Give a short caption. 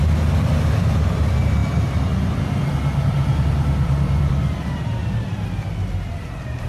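Terex TR60 mining dump truck's large diesel engine running at a steady low speed.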